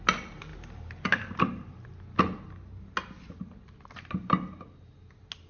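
A heavy round metal pan being handled and set down on a counter: a series of about eight clanks and knocks with a short metallic ring, stopping about five seconds in.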